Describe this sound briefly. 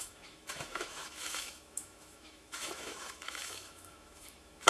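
A foil seasoning bag crinkling and a metal spoon scraping and tapping as dry spice mix is spooned into a stainless steel bowl, in scattered small rustles and clicks.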